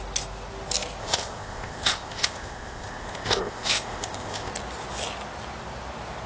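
Digging by hand in stony soil full of rubble: irregular scrapes and sharp clicks as the digging hits stones and bits of concrete.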